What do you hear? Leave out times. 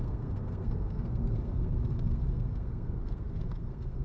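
Car engine and road rumble heard from inside the cabin as the car pulls away slowly and drives along a lane.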